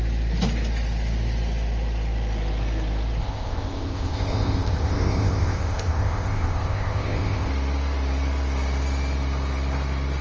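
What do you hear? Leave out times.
2008 Kubota M5040 tractor's four-cylinder diesel engine running under load while its front loader pushes dirt, the engine note shifting a few times as the work changes. A few brief knocks come through over the engine.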